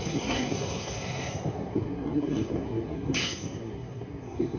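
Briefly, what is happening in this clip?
Ex-Tokyo Metro 6000-series electric commuter train (KRL TM 6018) passing close by, its wheels rumbling steadily on the rails with scattered sharp clacks over rail joints.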